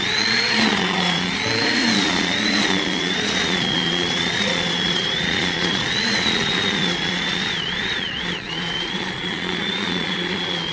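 Corded electric string trimmer running, its high motor whine wavering and dipping in pitch as the line cuts into long grass.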